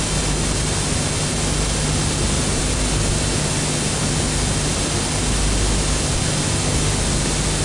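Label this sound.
tape hiss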